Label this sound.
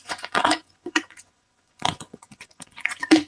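clicks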